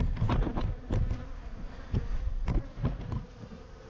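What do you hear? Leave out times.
A calm swarm of African honey bees buzzing with a steady hum.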